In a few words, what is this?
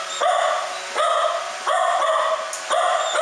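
dog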